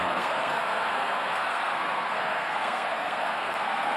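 Steady noise of a large stadium crowd just after a penalty kick goes wide, with the tail of a commentator's long drawn-out shout fading out at the very start.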